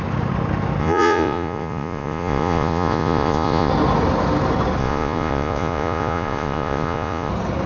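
Diesel locomotive of a KAI passenger train gives one short horn blast about a second in. The locomotive and its coaches then rumble steadily past on the rails, louder from about two and a half seconds in. The footage is sped up 1.25 times, which raises the pitch.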